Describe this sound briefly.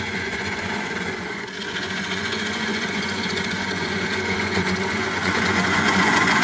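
Wood lathe motor humming as it spins a knotty, bark-covered wood blank.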